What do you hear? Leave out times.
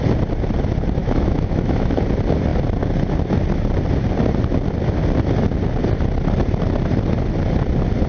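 Car engine running hard at high revs inside the cabin at track speed, mixed with steady wind and road noise.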